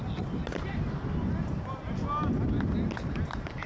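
Cricket ball meeting the bat just after a delivery: two sharp knocks in quick succession about two-thirds of a second in, the loudest sound here. A lighter knock comes about three seconds in, over a steady low rumble.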